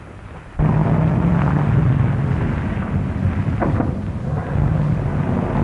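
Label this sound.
car engine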